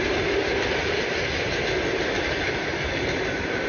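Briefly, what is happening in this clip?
Passenger train running past close by.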